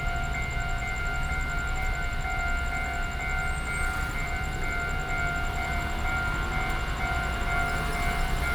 At the junction of the railway crossing, Traffic sound, The train runs through